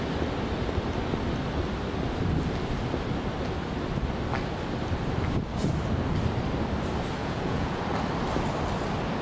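Steady rumbling wind noise on a handheld camera's microphone while walking outdoors, with a few faint clicks in the second half.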